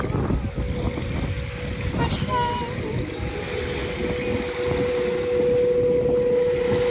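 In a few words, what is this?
wind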